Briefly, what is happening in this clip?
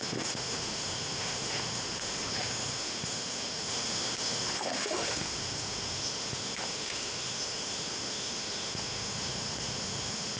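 Steady chorus of crickets and other insects.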